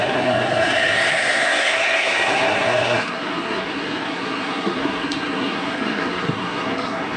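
A motor running steadily, a whirring hiss with a held humming tone; about three seconds in it drops to a slightly quieter, lower steady hum.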